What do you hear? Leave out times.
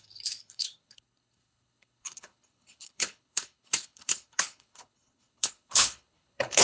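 Irregular sharp clicks and taps of small plastic instrument-cluster parts and tools being handled on a bench as the cluster's stepper motors and gauge needles come off.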